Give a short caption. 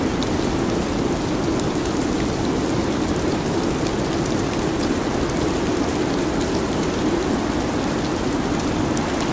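Steady winter-storm ambience: an even rushing hiss with scattered faint ticks.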